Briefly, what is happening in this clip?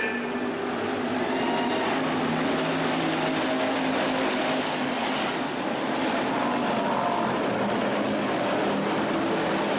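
Several hobby stock race cars' V8 engines running hard on a dirt oval, a continuous loud engine note whose pitch drifts up and down as the cars lift and accelerate around the track.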